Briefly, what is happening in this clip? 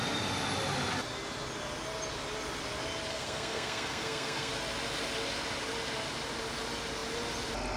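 Large farm tractors' diesel engines working on a silage clamp, a steady low drone. The sound changes abruptly several times where the footage cuts from one tractor to another.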